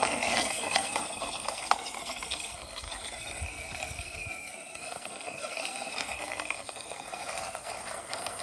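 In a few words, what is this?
toy car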